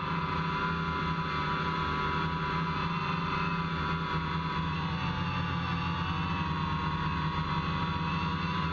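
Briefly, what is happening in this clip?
DJI Phantom quadcopter's four brushless motors and propellers whirring steadily as it hovers, heard loud and close from the GoPro on the drone.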